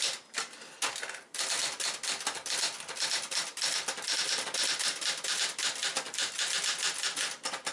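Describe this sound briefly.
Fast, steady typing on a 1974 Adler J5 manual portable typewriter: rapid clacking of the typebars striking the platen, broken by a few brief pauses.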